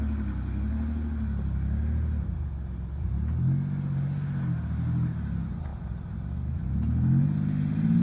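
Land Rover Discovery 3's 2.7-litre TDV6 diesel engine pulling the vehicle slowly through deep mud ruts. The engine note rises and falls as the throttle is opened, about three and a half seconds in and again near the end, where it is loudest.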